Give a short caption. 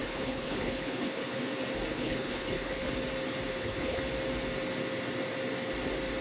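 OSG A Brand AT-2 thread mill cutting in a CNC machining centre, helically drilling and threading in one pass: a steady whine over a hiss, with a fainter higher tone.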